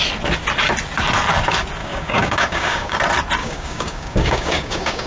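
Paper calendar pages rustling and crinkling as they are handled, a string of short, irregular, faint crackles.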